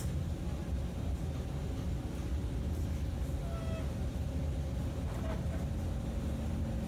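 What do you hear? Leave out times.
Cabin running noise of a Kawasaki Heavy Industries C151 metro train car at speed: a steady low rumble with a constant whine from the traction equipment.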